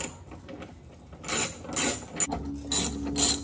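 Hand ratchet with a T40 Torx bit clicking in a series of short strokes, closer together in the second half, as it backs out the cowl bolts on a Jeep Wrangler.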